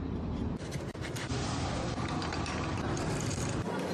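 Scratchy rubbing with faint, irregular clicks as gloved hands work parts on a road bike, such as threading a bottom bracket cup into the frame.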